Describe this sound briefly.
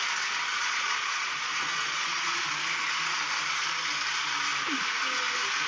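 Toy train's small motor and plastic gears whirring steadily as it runs around its plastic track.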